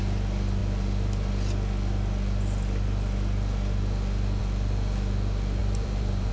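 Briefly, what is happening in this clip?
Steady low hum of a rolled-ice-cream cold plate's refrigeration unit running. Over it come a few sharp clicks of a steel spatula striking the metal plate and paper cup while lifting the rolls.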